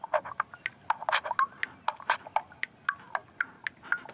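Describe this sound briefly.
Mouth percussion through a handheld megaphone.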